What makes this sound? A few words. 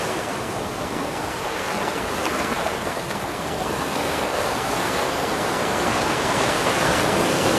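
ocean waves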